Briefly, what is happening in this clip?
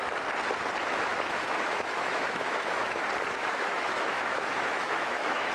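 Congregation applauding in a church: a long, steady round of clapping that holds at one level throughout.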